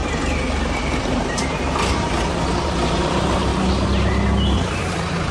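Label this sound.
toy tractor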